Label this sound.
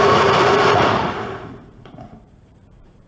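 blender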